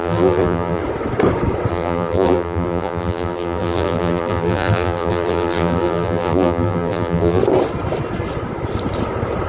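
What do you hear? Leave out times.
A cardboard shipping box and a phone's retail box being handled and opened by hand. Scraping and rustling of cardboard is broken by scattered sharp taps and clicks.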